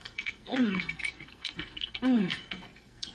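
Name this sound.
crab shell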